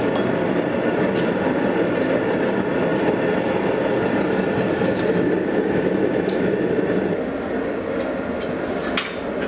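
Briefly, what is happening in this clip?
Gas forge burner running steadily with a loud, even rushing noise.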